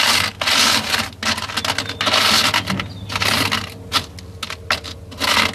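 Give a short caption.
Hands raking through wet ore gravel on a mesh sifting screen, the stones scraping and clattering in short bursts.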